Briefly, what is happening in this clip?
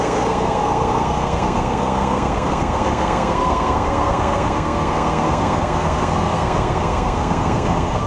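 Honda four-stroke engine of a rental go-kart running under load, heard from the driver's seat.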